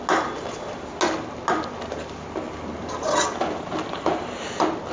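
Metal spoon stirring thick beetroot halwa cooking in ghee in a steel pan, clicking against the pan about five times at uneven intervals.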